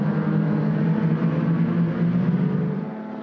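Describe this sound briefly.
Several Fiat race car engines running hard at full throttle, their pitches rising and falling over one another.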